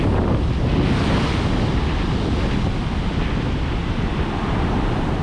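Ocean surf breaking during a king tide, with heavy wind noise on the microphone. The sound cuts off suddenly near the end.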